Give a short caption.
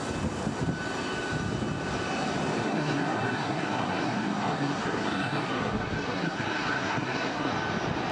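Four-engine Airbus A340 jet airliner rolling along the runway, its jet engines running with a steady loud roar and a high whine over it.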